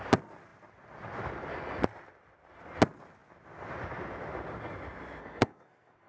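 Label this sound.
fireworks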